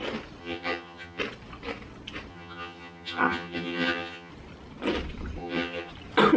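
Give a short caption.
Crunching and chewing of Barcel Chips Diabla potato chips, many short crisp crunches.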